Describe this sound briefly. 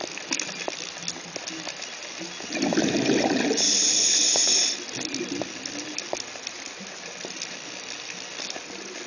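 Scuba regulator breathing underwater.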